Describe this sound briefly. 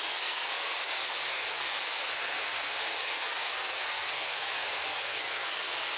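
Muddy floodwater from a canal collapsed by heavy rain, rushing in a steady, even torrent down a street.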